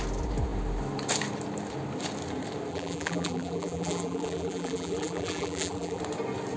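Rustling and crinkling of packaging and cotton fabric as a pair of shorts is unfolded and handled, with scattered small clicks.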